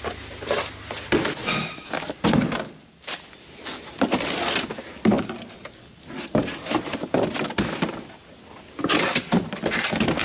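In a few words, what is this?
shop work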